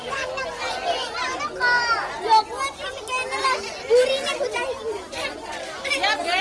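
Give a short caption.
A crowd of young children chattering and calling out all at once, many high voices overlapping.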